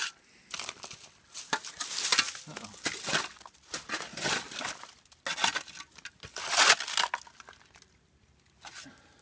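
Steel shovel blade scraping and crunching into loose coal and dirt in a bank, a series of uneven strokes that thin out near the end.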